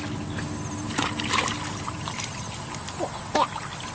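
A hoe blade chopping and scraping into wet mud in shallow ditch water, with a few short sharp knocks over a steady low rumble.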